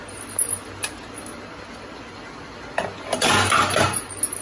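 Metal clatter as a plate holding the pizza is set down with two flat metal spatulas onto the wire rack inside an aluminium kadhai: a click about three seconds in, then a quick run of knocks and scrapes lasting under a second. A faint low hum sits underneath.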